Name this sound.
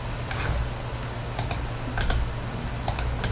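computer mouse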